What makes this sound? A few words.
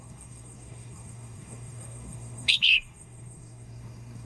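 bulbul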